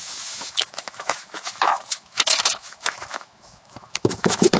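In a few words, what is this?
hand sanding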